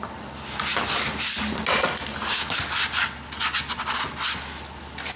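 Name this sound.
hands rubbing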